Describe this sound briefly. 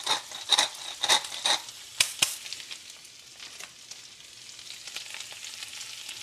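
Cubed potatoes sizzling steadily in hot bacon grease in a cast iron skillet.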